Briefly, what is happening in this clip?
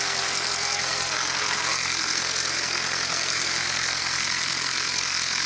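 Piston engine and propeller of a single-engine high-wing light airplane running as it taxies.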